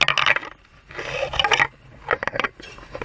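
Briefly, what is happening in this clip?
Irregular sharp clicks and clatter of hard objects knocking.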